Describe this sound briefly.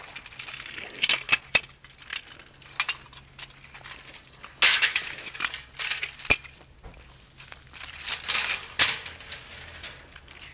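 Irregular sharp clacks and knocks, with a few short scraping rushes, over a steady low rumble.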